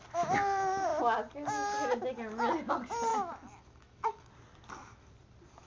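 A baby fussing: several long, whiny, wavering vocal sounds in a row over about three seconds, followed by a short sharp click.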